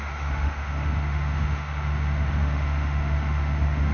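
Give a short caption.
International Harvester 1086 tractor's turbocharged six-cylinder diesel running steadily at low speed as the tractor drives about.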